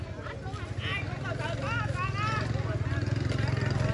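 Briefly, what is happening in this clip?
A motorbike engine running close by.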